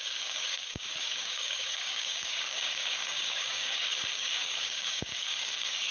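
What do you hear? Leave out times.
Cubed eggplant going into hot mustard oil in a steel wok.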